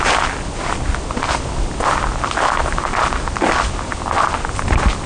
The sound of footsteps on summer dry coarse sand on a forest path.